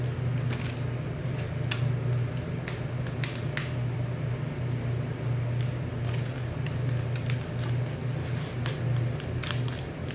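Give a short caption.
Metallic foil paper crinkling and crackling in short, scattered bursts as it is folded and pressed flat by hand, over a steady low hum.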